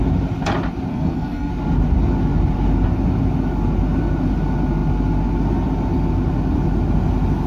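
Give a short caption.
JCB 3DX backhoe loader's diesel engine running steadily under load as the hydraulic arm digs soil and swings it into a tipper truck. There is a sharp knock now and then.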